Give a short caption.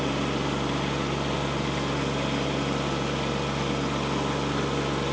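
Kubota B2601 compact tractor's three-cylinder diesel engine running at a steady speed, heard from the driver's seat.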